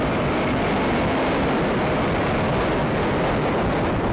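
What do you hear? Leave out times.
KTM Duke single-cylinder motorcycle engine.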